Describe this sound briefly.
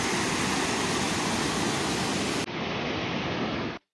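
Floodwater rushing steadily over the overflow weir of a large irrigation tank that has filled and is spilling after heavy rain.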